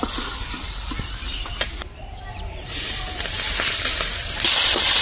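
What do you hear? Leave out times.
Hot oil sizzling in an iron karahi.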